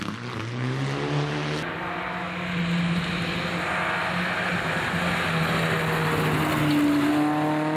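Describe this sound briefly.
Rally cars on a gravel stage: first a car approaching with loose gravel crackling and its engine pitch rising as it accelerates. After a cut, a first-generation Renault Clio rally car holds a steady engine note through a corner.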